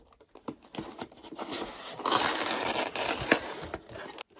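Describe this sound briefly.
Cardboard mailer box being opened by hand.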